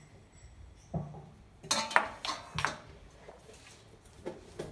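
Steel and glass mixing bowls knocking and clinking as they are handled and set down on a kitchen counter. A handful of dull knocks, with a cluster of bright ringing clinks about two seconds in.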